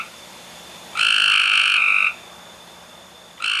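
Frog calls: long, even croaks of about a second each, one about a second in and another starting near the end, with quiet between them.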